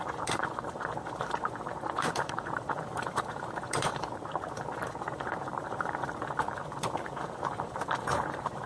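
Dal makhani boiling hard over a high flame in a wide pan: a steady soft bubbling with occasional sharp pops.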